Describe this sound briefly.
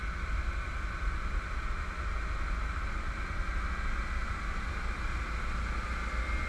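Steady wind rush and low wind rumble on the microphone of a car at track speed, with a 1991 Camaro Z28 1LE's 305 TPI V8 and its tyres running underneath.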